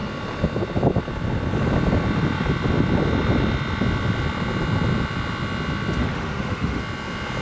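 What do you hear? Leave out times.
Rooftop air-conditioning condensing unit running during refrigerant charging: a steady drone of compressor and condenser fan.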